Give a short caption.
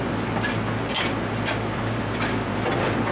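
Scattered light clicks and taps of metal tools being handled.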